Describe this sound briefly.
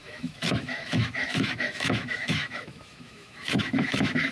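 Kitchen knife chopping onion on a wooden cutting board.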